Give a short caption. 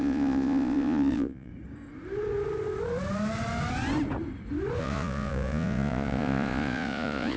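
iFlight Nazgul Evoque F5 HD quadcopter's brushless motors whining as heard from the onboard camera, pitch sweeping up and down with the throttle.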